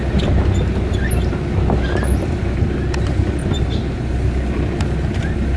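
Safari jeep engine running steadily with a low hum, a few faint high chirps over it.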